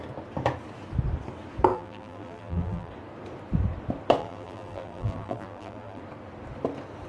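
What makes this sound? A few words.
mixing bowl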